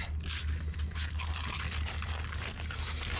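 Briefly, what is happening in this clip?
Triggerfish skin being pulled and torn away from the flesh by hand, in irregular wet ripping and scraping bursts, over a steady low hum.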